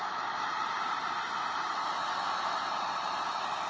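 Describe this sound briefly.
Electric heat gun blowing hot air steadily while shrinking iron-on plastic covering.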